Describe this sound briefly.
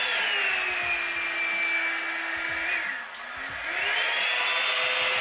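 Revlon One-Step hair dryer brush's fan motor running with a steady whine.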